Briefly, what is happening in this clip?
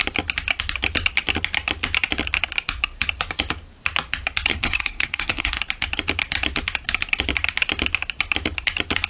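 Continuous fast typing on a KBD67 Lite R3 mechanical keyboard with a polycarbonate plate, Outemu Cream Green switches and Domikey Fading Cherry-profile PBT keycaps: a dense run of keystroke clicks.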